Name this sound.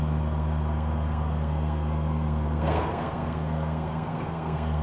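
excavator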